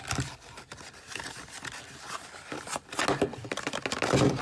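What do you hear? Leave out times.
Small paperboard cartons of oil paint being opened and handled and the paint tubes taken out and set down.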